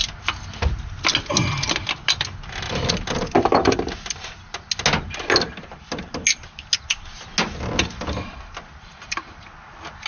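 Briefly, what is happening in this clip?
Irregular metallic clicks and clinks of a hand ratchet wrench and socket working the half-inch bolts on a throttle body, with a few low knocks of the tool and hands against the engine.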